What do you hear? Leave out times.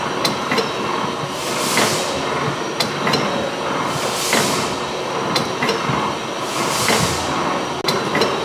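Single-cylinder horizontal Corliss steam engine by Douglas & Grant running slowly and evenly.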